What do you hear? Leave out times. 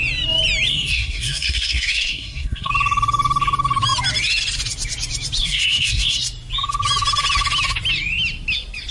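Bird-lure recording of small forest birds such as babblers.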